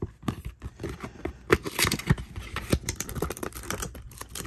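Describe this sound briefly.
A baseball card pack's wrapper being torn open and crinkled, with the cards rustling and clicking as they are handled.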